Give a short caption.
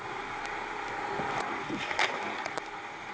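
Thundercat inflatable race boat running fast through swell: its outboard engine under rushing wind and spray on the microphone, with sharp knocks as the hull slams over waves.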